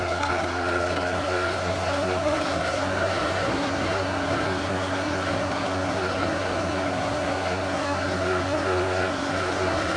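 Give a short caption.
RPS Hawk 250's single-cylinder engine running under way through a de-catted CRF230 exhaust, heard from a handlebar-mounted camera.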